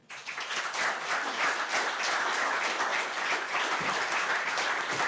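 Audience applauding: many people clapping, breaking out suddenly and staying loud and steady.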